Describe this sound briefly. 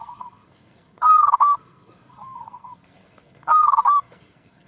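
Zebra dove (perkutut) cooing.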